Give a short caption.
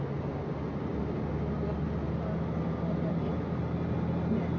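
Cabin sound of a New Flyer XN60 articulated natural-gas bus on the move.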